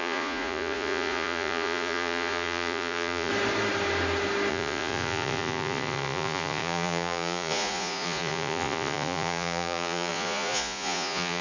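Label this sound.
car engine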